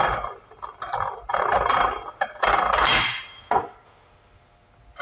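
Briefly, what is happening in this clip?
Dishes and food containers being handled on a kitchen counter.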